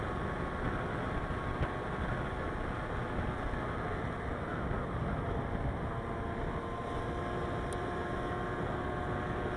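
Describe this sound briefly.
Motor vehicle driving along a city street: steady road and wind noise with an engine hum whose pitch drifts slowly as speed changes.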